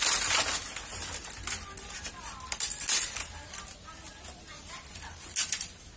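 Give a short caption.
Bamboo strip ends being cut off with a hand cutting tool to trim the finished weave.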